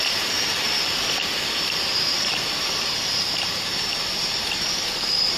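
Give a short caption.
A steady high chorus of night insects, with short chirps scattered through it, over a low steady hiss.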